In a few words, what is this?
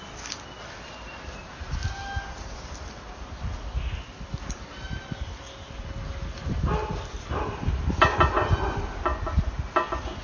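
chicken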